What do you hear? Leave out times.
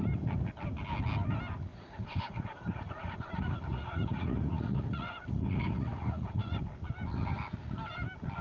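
A flock of greater flamingos calling: many goose-like honks and gabbling calls overlapping without pause, with bouts of low rumbling underneath.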